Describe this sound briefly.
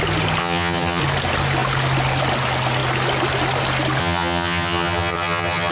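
Shallow creek water trickling steadily over rocks.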